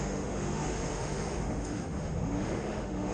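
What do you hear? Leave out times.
Crate-engine V8 of a dirt modified race car at racing speed, heard from inside the cockpit.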